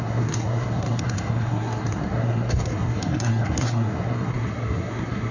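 Light handling noises of an enamelled cast-iron Staub pot being held and set on a fabric mat with oven mitts: small clicks and rustles of parchment paper, and one dull thump about two and a half seconds in, over a steady low hum.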